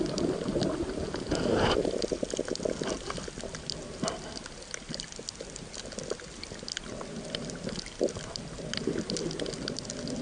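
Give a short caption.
Underwater sound picked up by a camera in its housing.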